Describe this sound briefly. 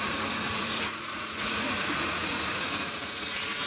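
Enduro dirt bike engine running hard under acceleration across a field, its pitch climbing and stepping back at a few gear changes, with heavy wind rush on a helmet-mounted camera.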